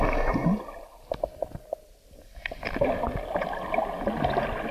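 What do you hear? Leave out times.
Water gurgling and sloshing against an underwater camera, with scattered clicks and a low rumble.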